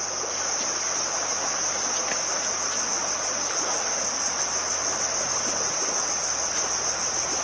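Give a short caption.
Insects calling in a steady, high-pitched chorus.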